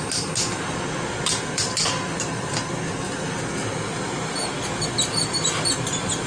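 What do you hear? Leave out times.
Metal hand tools clinking and tapping in quick clusters of sharp clicks.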